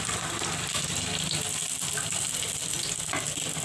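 Onion pakoras deep-frying in hot oil in a kadhai: a steady sizzle with scattered crackles.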